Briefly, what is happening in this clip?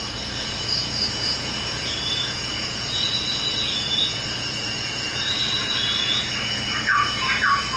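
Insects chirping in a steady, repeating pattern over a thin high tone, with three louder bursts of quick chirps.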